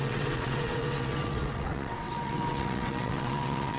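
Motorboat engine running under way, a steady hum over a loud rush of wind and water.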